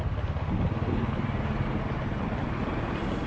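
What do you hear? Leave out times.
Street traffic.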